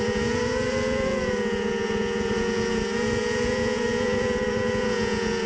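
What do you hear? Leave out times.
Small FPV quadcopter's electric motors and propellers whining steadily as it flies. The pitch dips and rises with the throttle.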